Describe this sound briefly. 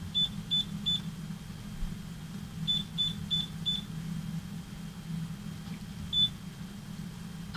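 Candy Rapido washing machine control panel beeping at each button press: about sixteen short beeps at one pitch, mostly in quick runs of three or four, as programs and options are stepped through.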